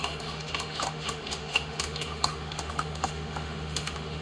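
Chicken stock pouring from a carton's spout into a glass measuring cup, a steady trickle broken by many small irregular splashes and drips, over a steady low hum.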